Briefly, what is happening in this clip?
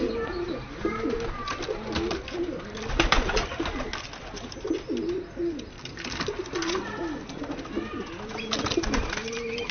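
Several domestic pigeons cooing over one another in repeated low calls.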